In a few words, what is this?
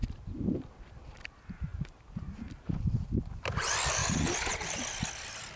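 RC car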